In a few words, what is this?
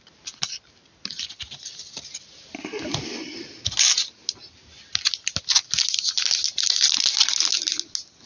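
card pack wrapper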